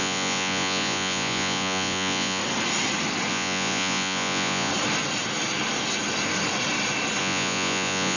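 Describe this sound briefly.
Presidential helicopter parked with its turbine engines running, a loud steady noise.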